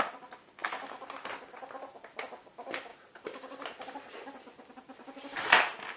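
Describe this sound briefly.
Pet ferret dooking.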